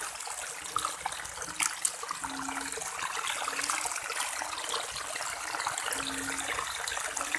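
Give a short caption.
Shallow rainwater runoff running steadily through grass.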